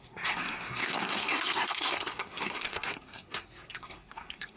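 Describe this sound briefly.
Close-up chewing of crunchy Hot Cheetos: several loud bouts of crisp crunching, with quieter chewing between them.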